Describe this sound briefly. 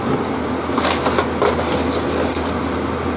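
Handling noise as a game set is packed into its box: scattered light clicks, knocks and scrapes as the board and pieces are set into the box tray.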